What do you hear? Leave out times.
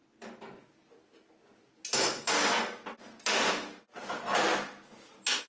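Hammer striking a screwdriver held against the sheet-metal back panel of a range hood to punch out the vent knockout: a few soft taps.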